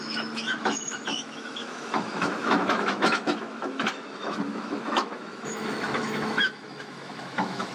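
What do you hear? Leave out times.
Kobelco SK200 excavator at work: its diesel engine running steadily with hydraulic hiss, while the steel bucket scrapes and knocks through rock and dirt, giving many sharp clatters of stones.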